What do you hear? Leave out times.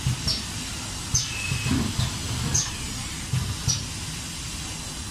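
Small-width masking tape packing machine (accordion type) running through its wrapping cycle: short sharp hisses and clicks from its pneumatic actuators, with low knocks.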